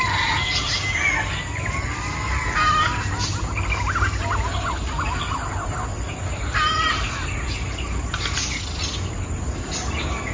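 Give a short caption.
Wind rumbling on the microphone with birds calling over it.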